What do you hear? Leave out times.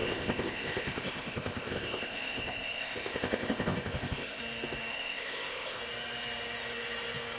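Electric hand mixer running steadily, its beaters churning thick cake batter in a metal bowl, with a constant motor hum.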